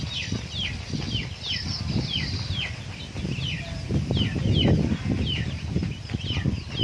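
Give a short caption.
Young chickens feeding.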